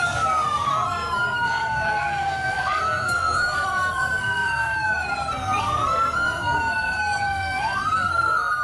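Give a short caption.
Police siren wailing in a repeating cycle: each sweep rises quickly in pitch.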